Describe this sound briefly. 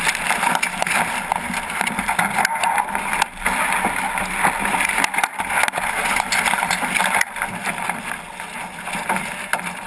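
Water rushing and splashing along the hull of a 505 racing dinghy sailing fast through chop.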